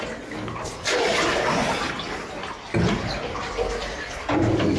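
Canoe paddles dipping and pulling through still water in a stone-arched tunnel. Three splashing strokes come about a second and a half apart, each one trailing off slowly.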